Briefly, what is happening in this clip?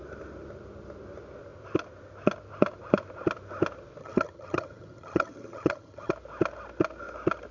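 Airsoft guns firing sharp single shots in quick succession: a string of about eight.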